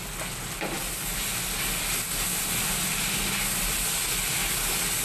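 Anchovies, tofu and green chillies sizzling steadily in a frying pan as a wooden spatula stirs them through the sambal, with one short click a little under a second in.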